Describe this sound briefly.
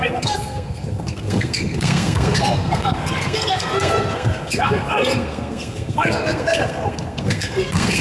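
A volleyball being struck during a rally.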